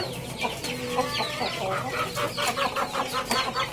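Chickens clucking: a fast, even run of short calls, about five a second.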